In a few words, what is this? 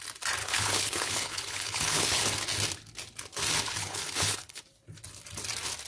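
plastic bag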